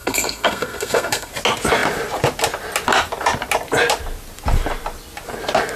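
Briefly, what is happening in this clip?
Hard plastic clicking and knocking as a motorcycle's black plastic side cover is pulled and wiggled loose from its mounts by hand: an irregular run of sharp clicks and taps.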